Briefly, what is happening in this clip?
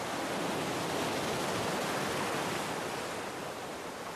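Ocean waves breaking and washing ashore, the hiss of surf swelling and fading in slow surges.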